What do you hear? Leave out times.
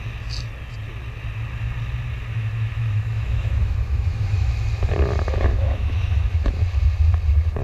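Wind buffeting an action camera's microphone in paraglider flight.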